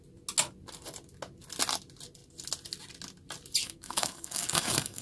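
Clear plastic shrink-wrap being crinkled and torn off a cardboard box by hand, in irregular short crackling bursts.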